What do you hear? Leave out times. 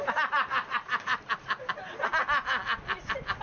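A man laughing hard, a long run of quick repeated ha-ha pulses with a few short pauses.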